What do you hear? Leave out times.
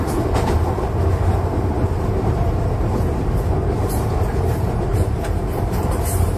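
Train running at speed along curving track, heard from the front of the train.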